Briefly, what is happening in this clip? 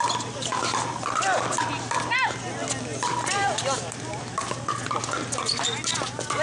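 Pickleball rally: repeated sharp pocks of hard paddles striking a plastic ball at irregular intervals, with voices in the background and a low steady hum.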